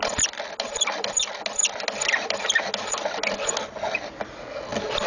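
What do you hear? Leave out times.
Antique gramophone's spring motor being wound with its side crank handle.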